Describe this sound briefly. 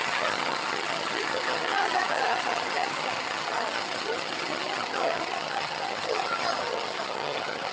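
A small truck's engine running steadily under many voices talking at once.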